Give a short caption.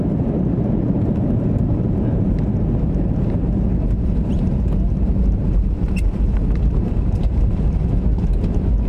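Airliner cabin noise during the landing rollout: a steady, loud rumble of the jet engines and the wheels on the runway with the ground spoilers raised, and occasional light rattles from the cabin.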